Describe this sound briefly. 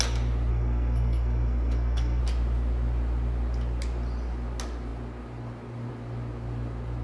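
Scattered sharp metallic clicks and taps of hand tools and parts on a Caterpillar 3406B diesel's cylinder-head valve train as rocker assemblies are fitted.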